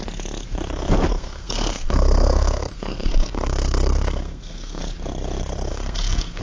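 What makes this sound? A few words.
cat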